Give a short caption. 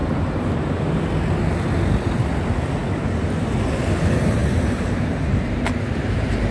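Steady road traffic noise from passing cars.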